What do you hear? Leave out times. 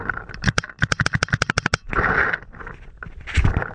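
Paintball fire: scattered sharp cracks.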